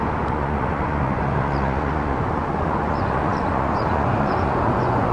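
Outdoor street ambience: a steady hum of road traffic, with a few faint high chirps.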